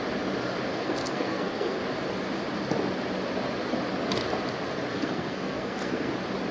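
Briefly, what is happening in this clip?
Steady background hiss with a faint low hum, a room tone with a few faint soft ticks scattered through it.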